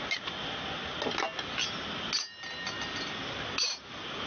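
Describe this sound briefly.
Small metal tins, lids and brass pots clinking and tapping against each other and the counter as a paan is put together.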